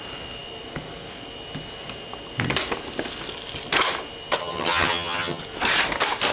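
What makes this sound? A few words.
adhesive liner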